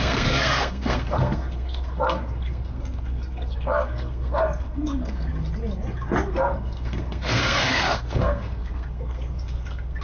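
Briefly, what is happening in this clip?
Handiwork on a stove flue pipe: scattered knocks and clicks of tools and metal parts being handled.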